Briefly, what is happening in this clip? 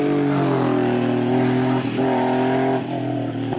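Porsche 911 flat-six race engine under hard acceleration as the car passes and pulls away uphill. Its note breaks briefly several times as it changes gear.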